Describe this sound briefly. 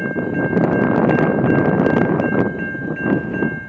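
Railroad grade-crossing bell ringing rapidly and steadily while the gates lower.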